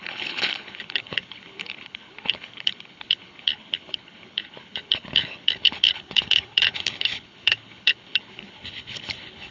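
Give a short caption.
Plastic instant-ramen packet crinkling and rustling as it is handled.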